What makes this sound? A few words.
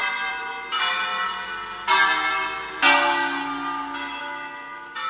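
church bells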